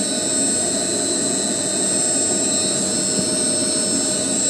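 Rockwell/Delta 17-inch drill press with its three-phase motor fed from a variable frequency drive, running steadily and smoothly, with a steady high-pitched whine over the motor hum.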